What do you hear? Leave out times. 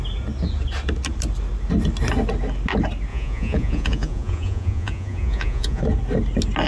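Scattered sharp clicks and knocks of plastic rod-holder parts, bungee cord and screws being handled and fitted, over a steady low rumble.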